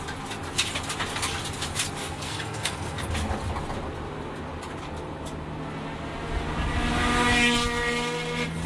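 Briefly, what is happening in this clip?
Single-turbo RB26 straight-six of a Nissan Skyline R32 GT-R heard from inside the stripped race cabin, lapping on low boost.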